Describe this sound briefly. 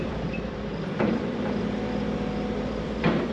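Case CX160C excavator's diesel engine running steadily while the machine tears apart a wooden house, with repeated cracking and crashing of splintering lumber and falling debris.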